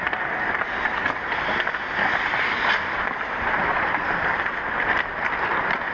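Steady rushing scrape of ice skates on the rink, with a few sharp clacks of hockey sticks striking pucks.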